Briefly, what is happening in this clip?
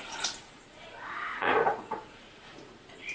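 Wire whisk stirring and scraping through cake batter in a ceramic bowl, its wires clinking against the bowl.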